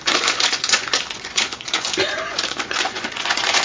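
Plastic candy bag crinkling in quick, irregular bursts as it is handled and opened.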